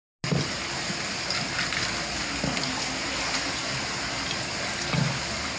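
A knife cutting through a raw crab's body and shell on a wooden cutting board: three dull thumps a couple of seconds apart, with small clicks of shell in between, over a steady background hiss.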